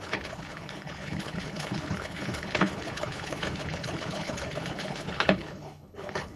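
Brother Pacesetter ZZ2-B702F sewing machine running, stitching one side of a buttonhole (step B of its four-step buttonhole) through denim, the needle going in a fast, even rhythm. It stops near the end.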